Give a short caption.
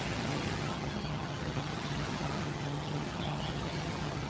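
Steady seaside ambience: small waves lapping at the shore and wind on the microphone, over a constant low rumble.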